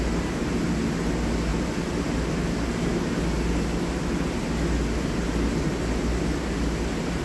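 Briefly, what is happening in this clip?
Steady whirring hum of an electric ventilation fan running, with a strong low rumble and no change throughout.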